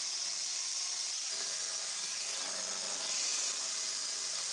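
Electric hand mixer running steadily, its beaters whisking eggs and sugar into a pale, foamy batter.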